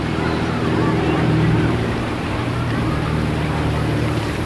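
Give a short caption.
A motor running steadily with a low hum under outdoor background noise.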